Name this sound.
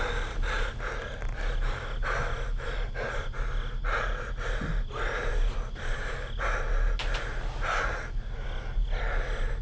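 breathing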